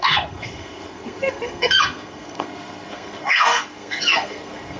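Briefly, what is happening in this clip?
A baby's high-pitched squeals: about five short cries, each falling steeply in pitch.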